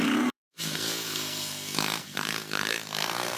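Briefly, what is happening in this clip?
Dirt bike engines revving up and down as they are ridden, the pitch rising and falling with the throttle.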